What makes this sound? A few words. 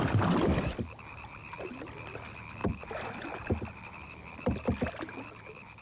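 kayak paddle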